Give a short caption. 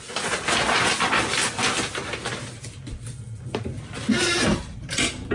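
Butcher paper rustling and crinkling as it is lifted and laid over a heat press.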